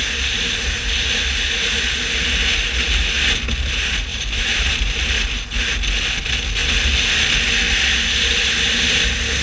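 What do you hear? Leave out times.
Steady wind rush and road noise of a BMW R1200 motorcycle ridden at speed, with a low engine rumble underneath.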